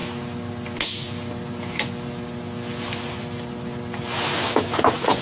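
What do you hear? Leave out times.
Sharp light taps or clicks.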